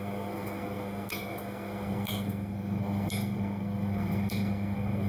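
A series of sharp, short clicks, five of them about a second apart, over a steady low hum that grows louder about one and a half seconds in.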